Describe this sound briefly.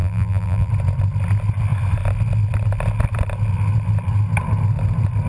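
Steady low rumble on a bicycle-mounted camera's microphone while riding: wind and road noise, loud and unchanging throughout.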